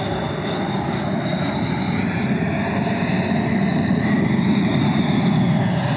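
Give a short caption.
JETFAN-120 PRO electric ducted fan on a radio-controlled jet running hard in flight, a steady rushing whine that swells as the jet passes.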